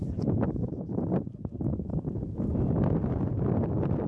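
Wind buffeting a phone's microphone: a loud, continuous, rough rumble with irregular gusty bursts.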